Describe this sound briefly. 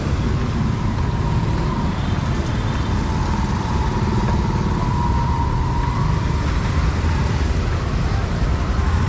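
Busy street ambience: a steady rumble of passing road traffic.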